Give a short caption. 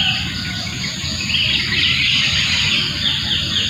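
Morning bird chorus: small birds chirping in short, quickly repeated phrases throughout, with a rooster crowing a few times, over a steady low background noise.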